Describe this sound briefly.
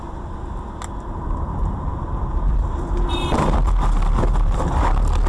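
Car cabin noise from a dashcam.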